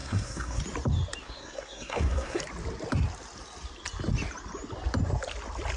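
Small boat being rowed or paddled on calm water: strokes in the water with knocks, about one a second.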